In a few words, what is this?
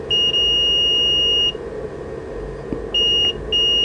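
multimeter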